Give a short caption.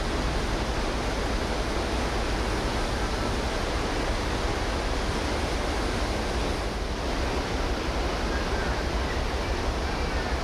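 Steady rushing noise of wind and sea on the open deck of a ferry under way, with a heavy low rumble beneath it.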